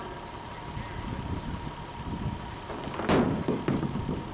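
Impacts on a steel frame: one loud bang a little past three seconds in, then three smaller knocks over the next second.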